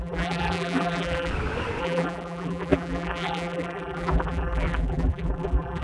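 A foresail being lowered: the sailcloth rustles and flaps as it comes down, loudest in the first couple of seconds, with a sharp click about three seconds in. Wind on the microphone and waves sound beneath it.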